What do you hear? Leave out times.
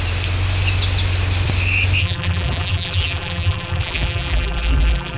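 Small songbirds giving scattered short, high chirps and call notes.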